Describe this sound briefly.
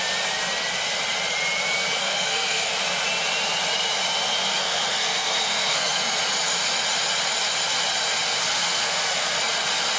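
Pratt & Whitney PT6A-65R turboprop engine of a Shorts 360 starting from rest.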